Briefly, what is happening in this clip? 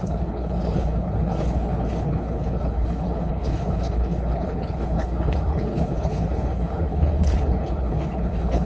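Steady low hum inside a car, with scattered short rustles and clicks of food wrappers and containers as two people eat.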